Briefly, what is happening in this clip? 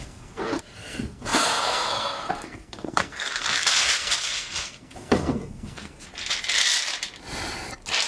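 A man's heavy, ragged breathing in repeated hissing gasps, mixed with movement and handling noises and a few sharp clicks.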